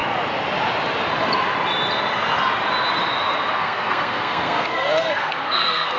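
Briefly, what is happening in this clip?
Indoor volleyball play in a gym: many voices talking and calling over one another, with a few sharp smacks of the ball on hands or the court floor.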